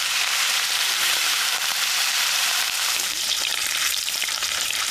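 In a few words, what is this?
frying food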